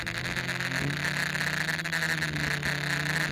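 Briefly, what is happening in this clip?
Electric motors and propellers of an F450 quadcopter buzzing, heard from its own onboard camera.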